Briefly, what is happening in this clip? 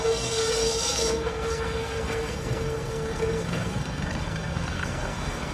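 Tram running on its rails.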